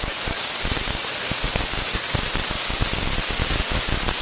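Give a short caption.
Floodwater rushing over a lake spillway and down a rocky channel: a loud, steady rush of white water from the very high, fast-moving flow.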